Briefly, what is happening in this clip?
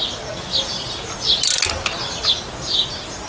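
Hand ratchet clicking in several short runs as the timing-chain tensioner bolts are run down before torquing. Small birds chirp throughout.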